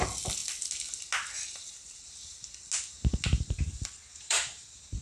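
Dried red chillies and mustard seeds frying in hot sunflower oil in a small iron tempering pan on a gas flame, sizzling with scattered sharp pops and crackles. A few knocks of the pan about three seconds in.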